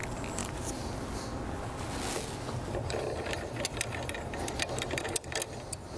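Steady mechanical running noise with scattered light clicks. It dips briefly near the end.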